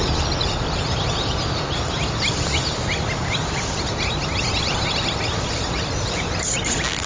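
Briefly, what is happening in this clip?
Birds chirping over steady low background noise.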